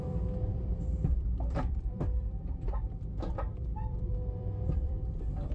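Skid steer engine running steadily under load, with a steady whine over its rumble and irregular metal knocks and clanks, about one every half second to a second, as the machine with its splitter attachment moves.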